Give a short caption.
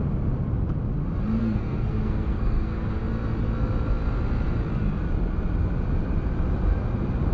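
Yamaha YB125SP's air-cooled single-cylinder four-stroke engine running at a steady cruise on the open road, with wind rushing over the microphone.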